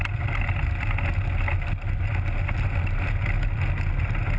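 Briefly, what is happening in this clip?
Rotax 503 two-cylinder two-stroke engine turning a three-blade propeller on an ultralight while taxiing.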